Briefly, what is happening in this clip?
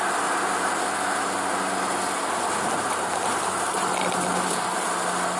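2013 Hyundai Veloster Turbo's 1.6-litre turbocharged four-cylinder through a custom Magnaflow exhaust, heard through an open side window while the car accelerates.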